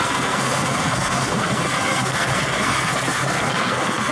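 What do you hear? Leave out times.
Steady rushing noise of a pontoon boat under way, wind and water.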